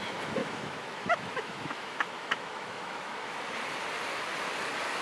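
Surf washing up and pulling back over a sandy beach. About half a second to two and a half seconds in come several short, high-pitched calls.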